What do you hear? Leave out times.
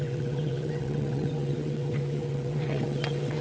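A steady, low mechanical hum with a few faint scattered clicks and short bird chirps over it.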